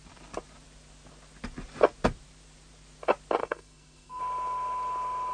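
A few sharp clicks and knocks as a speaker lead is plugged into a Radiomobile CB201 CB radio. About three and a half seconds in, a steady high-pitched test tone with hiss starts from the speaker: the receiver is working, reproducing a tone-modulated test signal.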